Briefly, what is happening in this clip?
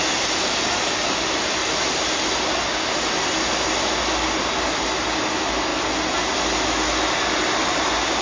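Airliner jet engines at taxi power: a steady rushing roar.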